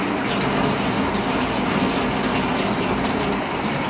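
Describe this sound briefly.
Kitchen tap running in a steady stream, with a low steady hum beneath it.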